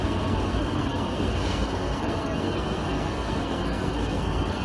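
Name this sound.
train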